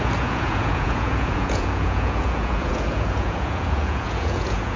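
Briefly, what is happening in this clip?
Steady low rumble of urban background noise, with a few faint ticks.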